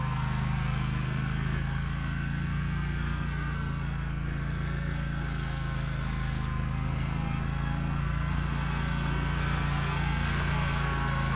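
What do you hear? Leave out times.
Zero-turn mower engine running steadily while pulling a spring-tine drag rake over torn-up turf, with a higher whine that wavers slightly in pitch over the steady engine drone.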